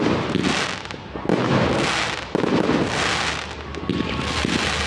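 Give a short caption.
Professional fireworks display: a rapid, unbroken barrage of aerial shell bursts and bangs.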